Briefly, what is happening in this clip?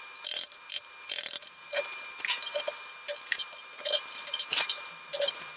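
A bench chisel paring the corner of a stopped rabbet in white oak plywood by hand: faint, irregular clicks and short scrapes as the edge shears off small chips, with a few longer scraping cuts, to square up the corner left rounded by the router.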